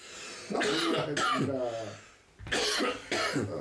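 A man coughing and laughing in two loud bursts, one about a second in and another near three seconds, as a laughing fit trails off.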